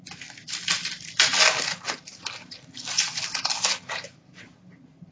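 Wrapper of a 2016-17 O-Pee-Chee Platinum hockey card pack being torn open and crinkled: a run of rustling, tearing bursts for about four seconds, then only faint ticks.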